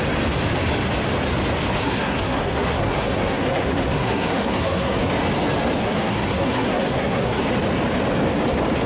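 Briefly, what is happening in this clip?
Freight train of boxcars, covered hoppers and gondolas rolling past close by: loud, steady noise of steel wheels on the rails and car bodies passing.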